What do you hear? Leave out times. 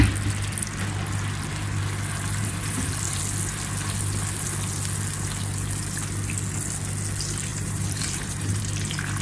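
Hot oil sizzling and crackling in a non-stick wok with whole spices frying in it.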